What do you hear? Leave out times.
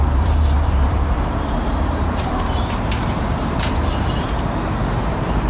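Kawasaki ZX-6R 636 inline-four idling through a Scorpion aftermarket exhaust, a steady low rumble, with a few faint clicks over it.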